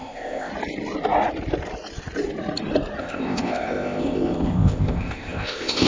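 Riding noise of a Giant Reign E+ electric enduro mountain bike rolling fast along a dirt singletrack: tyres on the ground and the bike rattling, with a low rumble and several sharp knocks over bumps.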